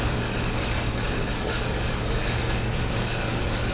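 Steady background room noise: a constant low hum with an even hiss, with no distinct event.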